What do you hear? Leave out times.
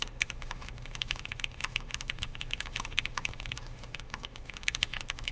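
Typing on a Keychron Q10 aluminium Alice-layout mechanical keyboard with hand-lubed switches (nylon housings, POM stems) and Krytox 205g0-lubed stabilizers.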